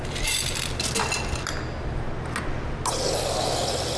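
Ice poured from a scoop into a martini glass, clinking and rattling, to chill the glass. About three seconds in, a bar soda gun starts spraying onto the ice with a steady hiss.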